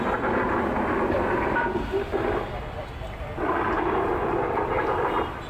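Busy street noise: traffic and a crowd of voices mixed together, dropping and returning abruptly several times.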